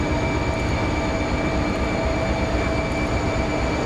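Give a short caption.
Two Pacific National 81 class diesel-electric locomotives, each with an EMD two-stroke V16 diesel, running slowly past with a heavy rumble and steady whining tones.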